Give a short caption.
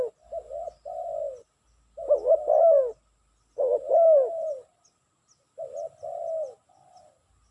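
Spotted dove cooing: a near-continuous run of short, pitch-dipping coos in repeated phrases.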